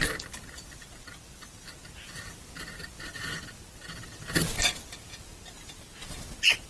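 Eurasian magpies moving about at a terracotta water bowl: a few faint rustles and scuffs, and one sharp click about two-thirds of the way through, the loudest sound.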